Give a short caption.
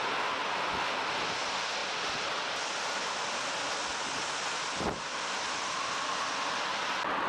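Hurricane-force wind blowing hard through trees and buffeting the microphone in a loud, steady rush.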